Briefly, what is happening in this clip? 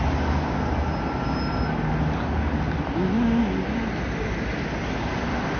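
Busy city-street traffic: buses and cars running past, a steady low hum over the rush of tyres.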